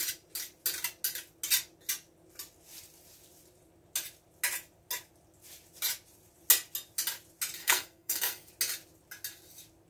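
Metal spoon clinking and scraping against a stainless steel pot and glass jars as berry jam is spooned into the jars: a run of short clicks and scrapes, a few a second, with a brief lull about two and a half seconds in.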